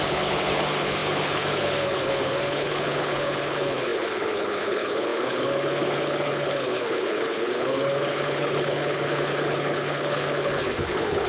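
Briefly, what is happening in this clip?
Homemade RC tractor's rear-mounted snow blower running with a steady whine.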